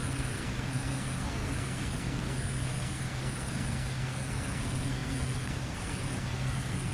Ribniška ulica, Mestni park, Slovenia - corners for one minute
one minute for this corner: Ribniška ulica, Mestni park, pavilion